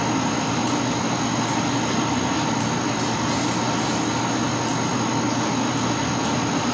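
Steady low background hum and hiss, with faint strokes of a marker drawing short vertical lines on a workbook page, roughly one a second.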